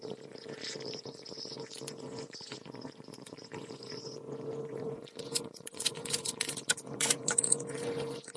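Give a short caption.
Hot air rework station blowing: a steady hiss over a constant low hum, reflowing a replacement Super IO chip onto the motherboard.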